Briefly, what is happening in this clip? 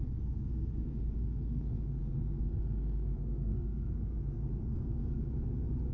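Chevrolet Camaro ZL1 1LE's supercharged 6.2-litre V8 running hard on a race track with road and tyre noise: a loud, steady, low rumble with no clear revving up or down.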